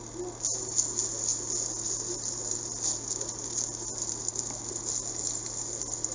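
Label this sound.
frying food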